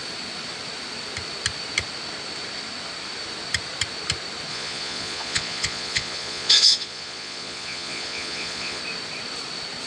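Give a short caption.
Light metallic taps of a knife blade and a small hammer striking a thin wire on a wooden stump, irregular.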